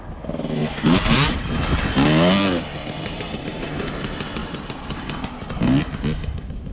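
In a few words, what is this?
dirt bike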